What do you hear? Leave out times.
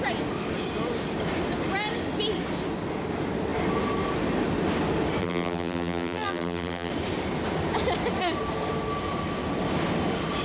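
New York City subway train running into a station along the platform: a loud, steady rumble of steel wheels on rail.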